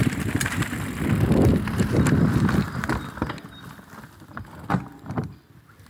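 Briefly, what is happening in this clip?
Mountain bike ridden fast on a dirt singletrack.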